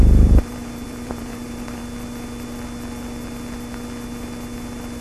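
Loud, low electrical hum that cuts off abruptly under half a second in. A faint steady hum with a few faint clicks remains.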